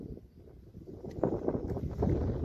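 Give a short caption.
Wind buffeting the microphone in irregular gusts, loudest in the low end, with short lulls between gusts.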